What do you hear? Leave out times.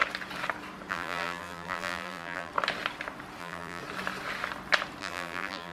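Hands mixing and squeezing a peanut-and-strands stuffing in a plastic bowl: irregular crunching and rustling strokes.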